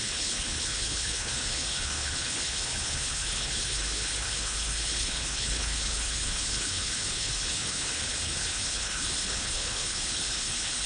berlin, gendarmenmarkt/französische straße: sewer - the city, the country & me: water of a firehose runs into a sewer
water of a firehose runs into a sewer while the carillon bells of the french cathedral ringing in the background
the city, the country & me: july 7, 2016
7 July 2016, 11:04